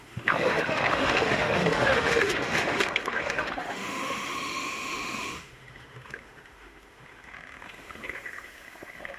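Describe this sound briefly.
Scuba diver breathing out through a regulator underwater.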